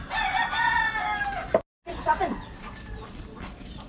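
A rooster crows once, one long call lasting about a second and a half, followed by a sudden break in the sound.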